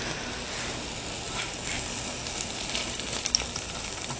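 Tuna cakes sizzling faintly in olive oil in a nonstick frying pan, with a few light ticks as they are turned with a spatula and fork.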